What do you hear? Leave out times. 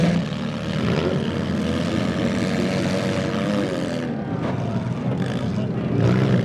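Several demolition derby car engines revving up and down at once, their pitch rising and falling repeatedly, with occasional sharp knocks.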